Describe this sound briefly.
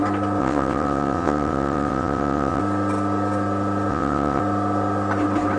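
A sewing machine stitching leather in runs of rapid stitching: a few short runs early on.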